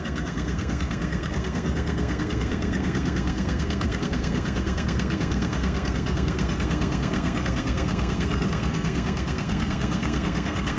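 Old John Deere two-cylinder tractor engine working hard under load during a pull, its exhaust a fast, even run of pulses.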